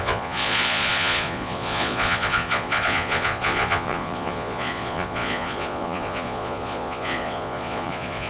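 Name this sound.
marker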